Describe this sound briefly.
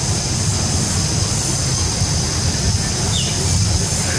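Steady high-pitched insect chorus.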